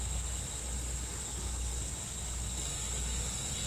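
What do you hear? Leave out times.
Steam locomotive No. 475, a 4-8-0, drifts slowly closer.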